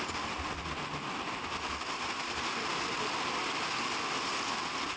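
Heavy rain falling steadily on the translucent roof panels of a covered patio.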